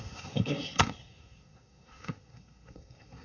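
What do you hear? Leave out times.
Handling noise from a paperback picture book held against the recording device.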